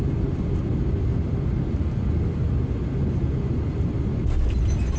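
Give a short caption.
Jet airliner cabin noise on final approach: a steady low rumble of the engines and rushing air.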